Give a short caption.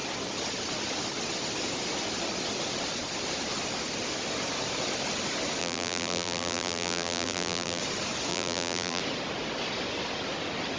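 Pailón del Diablo waterfall, a large cascade of heavy water falling in a steady, unbroken rush.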